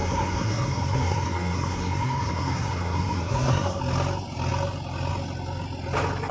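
Truck engine sound running steadily at a low, even idle. It cuts off abruptly near the end, giving way to quick clicking.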